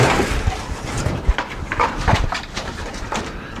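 Cardboard box and packing rustling, with scattered light knocks, as a long string-trimmer shaft is pulled out of it.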